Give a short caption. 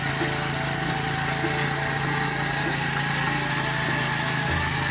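Motorcycle engine running at a steady pace, with an even, unchanging drone.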